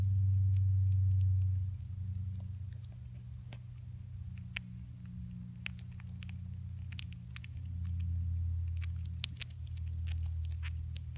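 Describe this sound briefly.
Dwarf hamster nibbling seeds and shifting in paper bedding: small scattered clicks and crackles.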